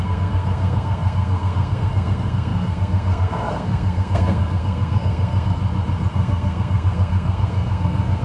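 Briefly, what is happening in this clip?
Running noise of a Hankyu 9300-series electric train with Toyo IGBT-VVVF traction, heard from inside the car at speed.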